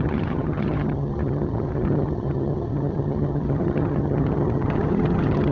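Wind buffeting a helmet-mounted microphone over a motorcycle engine running steadily on the move; the rush grows louder near the end.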